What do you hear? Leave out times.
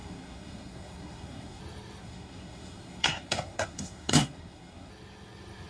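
Glass pot lid set onto a stainless-steel soup pot.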